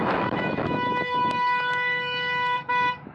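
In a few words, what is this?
car horn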